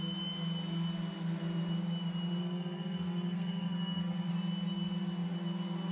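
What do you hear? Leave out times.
Electric power sanders running steadily against a fiberglass catamaran hull, stripping black antifouling bottom paint. They give a loud, even hum with a thin high whine that wavers slightly.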